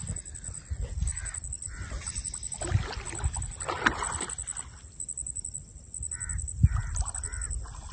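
Bird calls, heard over a low rumble of wind and water sloshing around wading legs. A thin, high-pitched chirp repeats about once a second throughout.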